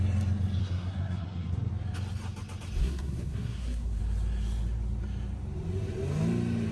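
2011 Infiniti G37x's 3.7-litre V6 engine running, restarted about halfway through with a sudden thump, then idling with a brief rise and fall in revs near the end.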